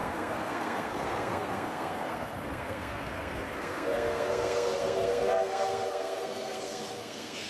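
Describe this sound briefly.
C57 steam locomotive working hard as it approaches, its exhaust a steady rush that swells and eases.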